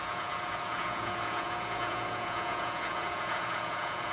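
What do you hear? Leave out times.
Vertical milling machine running steadily, its spindle cutter machining a valve relief into a diesel piston crown; an even machine sound with no change in pitch.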